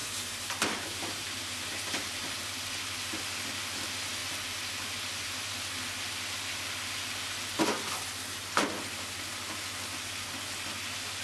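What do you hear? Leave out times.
Pork and vegetables sizzling steadily in a frying pan as they are stir-fried.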